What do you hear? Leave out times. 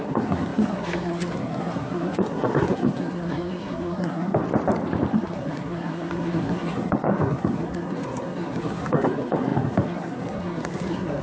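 Fireworks shells bursting in the distance.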